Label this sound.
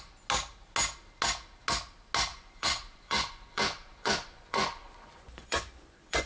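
hammer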